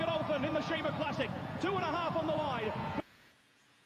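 English horse-race commentator calling the finish of the race in a race broadcast, cutting off suddenly about three seconds in, followed by near silence.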